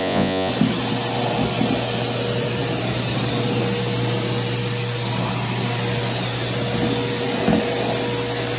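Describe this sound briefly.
Vacuum cleaner running steadily with its floor nozzle pushed back and forth over carpet: a constant motor hum and airflow hiss, broken by a few sharp clicks.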